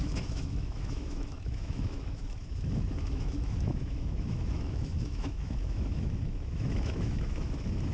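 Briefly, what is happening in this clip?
Wind buffeting the action camera's microphone over the rumble of a Kona Process 153 DL mountain bike's tyres on a dirt trail at speed, with scattered rattles and clicks from the bike.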